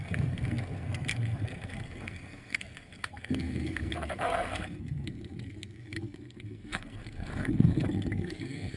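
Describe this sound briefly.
Underwater scuba breathing.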